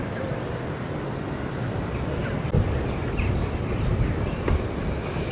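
Outdoor ambience: wind buffeting the microphone in low gusts that pick up about three seconds in, with a few short, scattered bird chirps.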